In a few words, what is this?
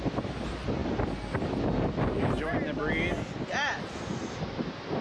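wind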